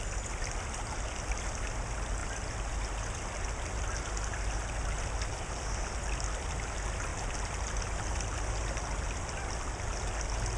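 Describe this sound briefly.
Shallow tidal creek trickling steadily over a gravel bar, with a steady low rumble underneath.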